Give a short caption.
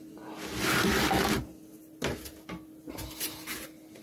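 A thin wood veneer sheet and a hardboard panel handled on a wooden workbench.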